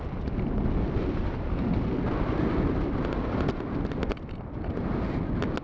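Wind buffeting an action camera's microphone during a tandem paraglider flight: a loud, steady rumble. A few sharp clicks come between about three and a half and five and a half seconds in.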